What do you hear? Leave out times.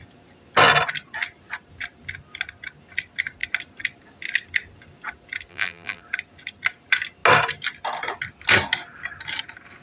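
Small toy locomotive parts clicking and clinking as they are handled and fitted together.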